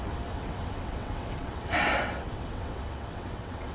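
One short sniff at the open neck of a cider bottle, about two seconds in, against faint room tone.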